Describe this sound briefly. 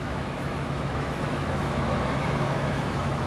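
Street traffic: a motor vehicle's engine running close by.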